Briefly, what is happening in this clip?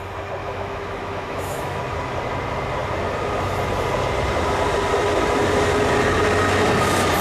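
Class 66 diesel locomotive hauling a rake of empty steel wagons past at speed.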